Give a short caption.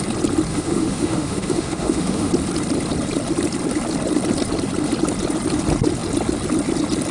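Small electric dewatering pump running steadily, with water trickling and pouring through its hoses as it pumps out a partly sunk boat.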